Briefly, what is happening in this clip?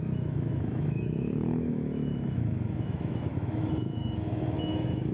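Honda ADV 150 scooter's single-cylinder engine through an Akrapovic-branded 430 mm long muffler, idling.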